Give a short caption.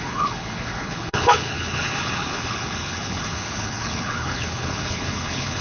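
Steady low rumble of road traffic.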